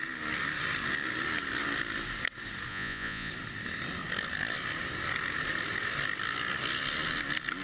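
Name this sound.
motocross bike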